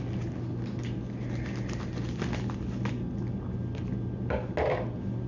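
Plastic packaging of a diamond painting kit rustling and crinkling as it is handled. Near the end come two sharp knocks close together, the loudest sounds, over a low steady hum.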